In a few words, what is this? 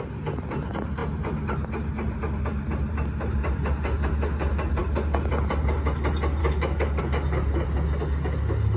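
excavator engine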